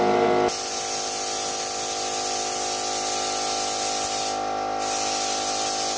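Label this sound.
spray gun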